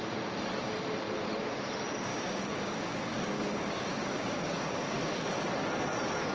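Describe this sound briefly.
Cable-hauled funicular car running along its rails.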